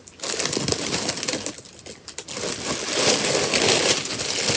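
Paper packing rustling and crinkling as a shoe is handled in its box, in two stretches with a short pause about two seconds in.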